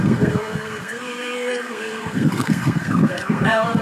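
Emergency-vehicle siren in a fast yelp, its pitch sweeping up and down about three times a second without a break.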